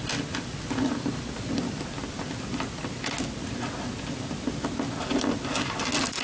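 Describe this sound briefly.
Light, irregular clicks of plastic pony beads being handled and threaded onto stretchy cord.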